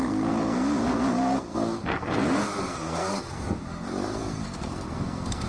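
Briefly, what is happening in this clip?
Motocross bike engine heard close up from the rider's helmet, its pitch climbing and dropping again and again as it revs up and falls off around the track. Scattered knocks and clatter over the engine.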